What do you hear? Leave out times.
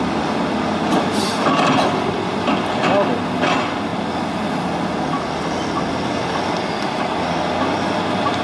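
Log loader's diesel engine running steadily under load as its grapple handles logs.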